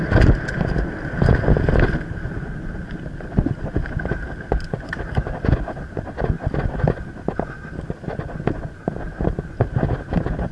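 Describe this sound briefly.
Mountain bike ridden fast over a rough forest trail.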